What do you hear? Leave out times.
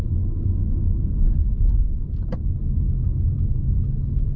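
A car driving, heard from inside the cabin: a steady low road and engine rumble.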